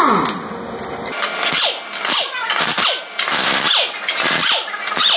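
Impact wrench triggered in a string of short bursts, each one spinning up and winding down in pitch, mostly from about one and a half seconds in, as it is readied to break loose the wheel's lug nuts.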